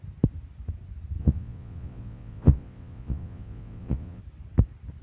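A series of about ten soft, irregularly spaced taps and knocks over a faint low hum, the sharpest about one and two seconds in.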